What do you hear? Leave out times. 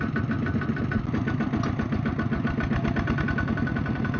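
Single-cylinder diesel engine of a two-wheel walking tractor (power tiller) hauling a loaded rice-sack trailer through mud, running steadily under load.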